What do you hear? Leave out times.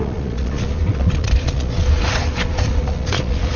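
Meeting-room background before business starts: papers handled and rustled on the table, with scattered small clicks and knocks over a steady faint hum.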